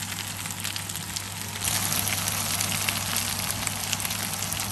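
Chicken Manchurian sizzling in a frying pan, a steady crackling that grows louder about one and a half seconds in, with a low steady hum underneath.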